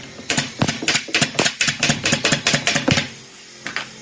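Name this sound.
nail gun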